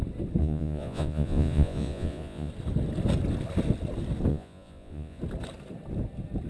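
Wind buffeting the microphone in gusts, with choppy water slapping against a small boat's hull and a few brief knocks.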